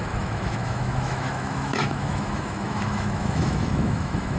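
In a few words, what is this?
catcher's mitt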